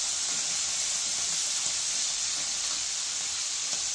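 Hot frying pan of diced vegetables hissing and sizzling steadily as a splash of water just poured in boils off into steam.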